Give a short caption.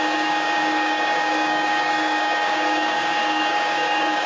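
Stepper motor whine as the Z axis of a 6040 CNC router drives the spindle steadily downward: a steady high whine of several fixed tones with a faint pulsing undertone.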